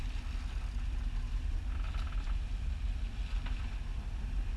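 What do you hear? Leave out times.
Sportfishing boat's engines running at low speed, a steady low rumble, with faint wind and water hiss over it.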